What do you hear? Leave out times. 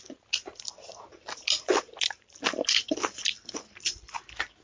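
Close-up chewing and crunching of a mouthful of food, with many short crunches and wet mouth clicks in an irregular run.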